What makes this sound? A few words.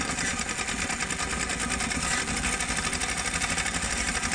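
vacuum motor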